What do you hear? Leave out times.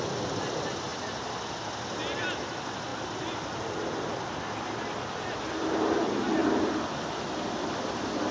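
Several men's voices talking and calling out at a distance across an open field, over a steady background hiss.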